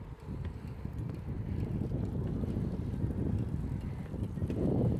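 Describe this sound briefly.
Wind buffeting the microphone of a camera carried on a moving bicycle, a steady low rumble over the tyres rolling on asphalt, with faint scattered ticks and rattles from the bike.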